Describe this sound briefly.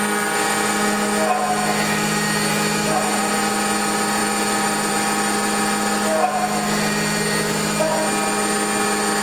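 Hydraulic power unit running steadily: a loud pump-and-motor hum with many overtones.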